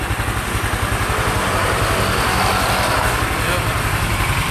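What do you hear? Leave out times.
An engine idling close by: a steady, rapid low pulsing that does not change.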